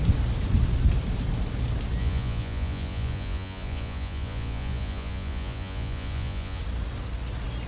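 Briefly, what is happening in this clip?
Thunderstorm.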